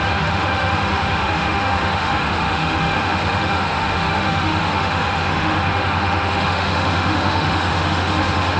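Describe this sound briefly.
Metal lathe running steadily at speed, turning down the outside diameter of a 1-inch tube held in its chuck, with a constant whine over a low hum.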